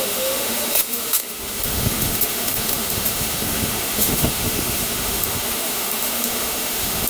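Two sharp metallic clicks about a second in as a spanner goes onto a gearbox-mount bolt, then low, uneven rumbling noise with a few faint ticks.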